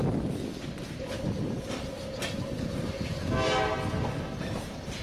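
Freight train tank cars rolling slowly past, with a steady rumble and wheels clacking over the rail joints. A short train horn blast sounds about three and a half seconds in.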